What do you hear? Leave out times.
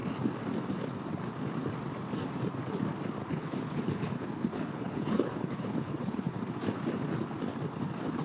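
Steady wind noise on the microphone mixed with road noise from a 2015 Honda PCX150 scooter cruising at highway speed. The sound is an even, unbroken rush with no distinct engine note standing out.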